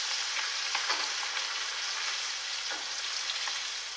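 Crayfish deep-frying in a wok of very hot oil, a dense steady sizzle that eases slightly as it goes on. This is the third quick pass through hot oil for salt-and-pepper crayfish.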